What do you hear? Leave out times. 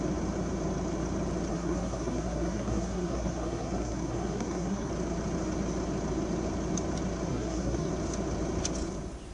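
A vehicle engine idling steadily, with a faint steady high tone above it.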